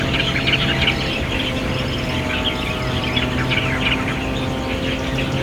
Sec., Shanxi Rd., Taitung City - Birdsong
Lawn mower, The weather is very hot, Birdsong
Zoom H2n MS +XY